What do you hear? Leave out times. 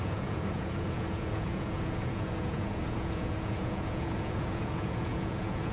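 A JCB Pothole Pro's diesel engine and hydraulics running steadily under load while its road planer works the surface.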